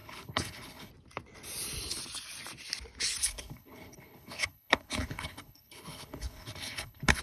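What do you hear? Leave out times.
Carpenter's pencil scraping along a ribbed metal roof panel as it traces a circle around a pivoting wooden shim, with a few sharp clicks.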